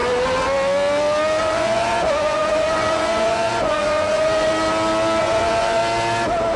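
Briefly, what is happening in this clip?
Honda 3.5-litre V12 of a 1992 McLaren Formula One car, heard onboard at full throttle.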